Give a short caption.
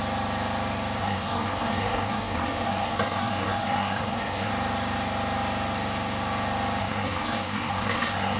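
Generator engine running steadily with a constant hum.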